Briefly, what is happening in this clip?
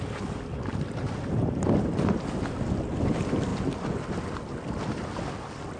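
Wind buffeting the microphone on open water.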